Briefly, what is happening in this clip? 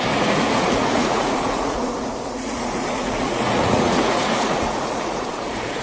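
Small sea waves breaking and washing up a sandy beach.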